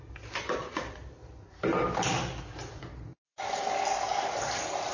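Small knocks and clatters of toiletries being lifted off a glass bathroom shelf, the loudest about two seconds in. After a brief cut to silence, a steady background noise with a faint hum.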